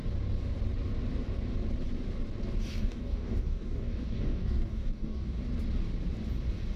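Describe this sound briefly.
Double-decker bus in motion, heard from inside: a steady low rumble of engine and road noise, with the engine drone rising and falling slightly in pitch.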